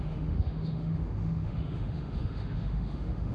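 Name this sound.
birds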